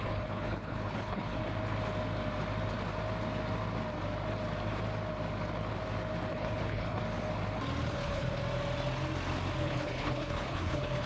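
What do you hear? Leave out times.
Belarus MTZ-82 tractor's four-cylinder diesel engine running steadily under load while pulling a plough through frozen ground.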